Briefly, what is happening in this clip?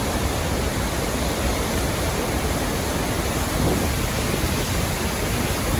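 Floodwater rushing through the open spillway gates of Warragamba Dam and crashing into the churning river below: a loud, steady rush of water.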